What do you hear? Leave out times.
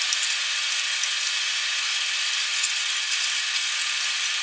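Steady hiss with a faint hum from a water bath canner's pot of water heating on the stove, getting ready to come to a boil. A few faint light clicks sound over it.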